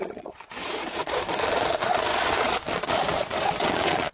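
Hard plastic of a toilet-cistern part being cut by hand with a saw: a continuous scraping that stops abruptly a little past four seconds in.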